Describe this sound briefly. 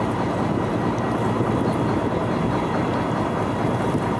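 Fishing boat's engine running, a steady, even drone with a faint constant hum on top.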